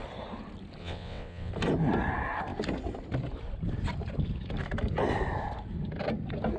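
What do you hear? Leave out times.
Water splashing and sloshing in several bursts as a large catfish thrashes in a landing net at the side of a boat, over a low wind rumble on the microphone.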